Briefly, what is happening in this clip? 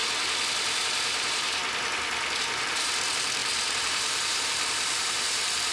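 Belt grinder running steadily while a damascus knife blade is ground against the belt to take off drying marks.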